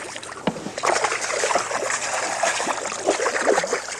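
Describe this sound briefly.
A hooked bass thrashing at the water's surface beside a boat, with irregular splashing throughout.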